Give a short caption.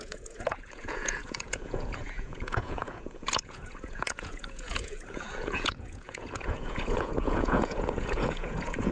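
Sea water sloshing and splashing around a camera bobbing half-submerged at the surface, with many short splashes and knocks as waves slap the housing.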